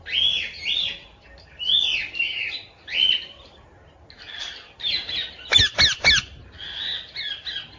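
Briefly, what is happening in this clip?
Parrot calls: a steady run of short squawks and chirps one after another.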